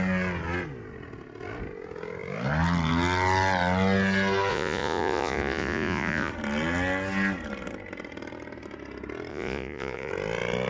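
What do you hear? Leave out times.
GP178 gas engine of a giant-scale RC aerobatic plane running in flight, driving a 31x12 carbon fiber propeller. Its pitch and loudness rise and fall repeatedly through the manoeuvres, with several loud swells.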